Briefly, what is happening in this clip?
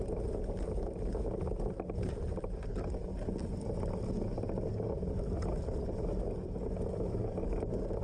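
Cyclocross bike ridden over rough off-road ground: a steady loud rumble of knobby tyres and wind across the microphone.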